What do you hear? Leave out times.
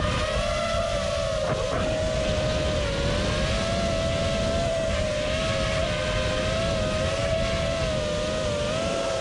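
FPV racing quadcopter's motors and propellers whining steadily, as heard from its own onboard camera, the pitch wavering slightly with throttle.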